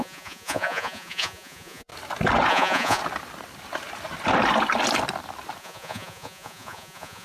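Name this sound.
water splashing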